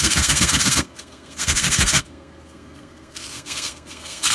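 A small wooden bait section is rubbed by hand on a sheet of sandpaper in quick back-and-forth strokes. The sanding comes in bursts, with a pause of about a second near the middle. The edge of the bait's joint is being sanded down to give the joint more wiggle room.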